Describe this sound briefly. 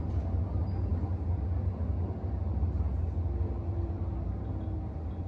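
Interior running noise of a Hong Kong MTR Metro-Cammell EMU (M-Train) underway: a steady low rumble from the wheels and running gear, with a faint steady whine above it.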